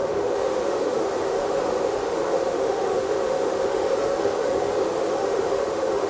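A steady, even noise, strongest in a narrow low-middle band, with no distinct clicks.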